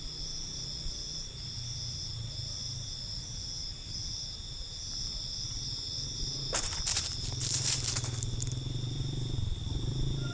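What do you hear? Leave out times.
Steady, high chirring of night insects, with one band pulsing in a regular rhythm.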